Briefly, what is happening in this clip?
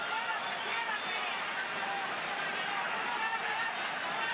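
Boxing arena crowd: a steady hubbub of many voices at once.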